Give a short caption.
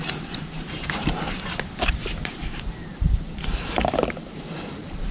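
Wire brush scrubbing the threaded end of a galvanised steel pipe: faint, irregular scratching strokes and small metallic clicks.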